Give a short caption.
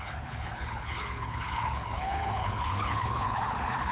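Car tyres squealing over a steady low engine rumble, the squeal rising and falling in repeated short wails.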